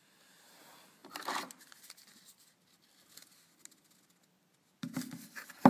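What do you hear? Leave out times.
Cardboard packaging being handled and pulled apart: tearing and rustling of cardboard and tape in several bursts, with a few sharp knocks.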